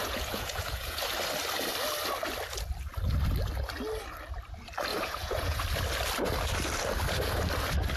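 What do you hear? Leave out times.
Water splashing and sloshing as a person wades through shallow muddy water and grabs at a fish by hand.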